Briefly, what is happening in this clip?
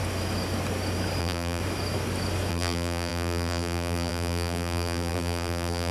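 Steady low hum with a high, pulsing trill over it, and a few faint clicks.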